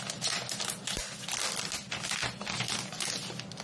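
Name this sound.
plastic wrap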